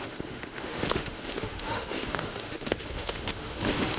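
Fat-bike tyres rolling through wet, crunchy snow: a dense crackle of many small clicks over a low rumble.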